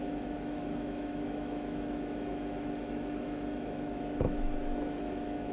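Steady hum of an electric motor running at an even pitch, with a single short thump about four seconds in.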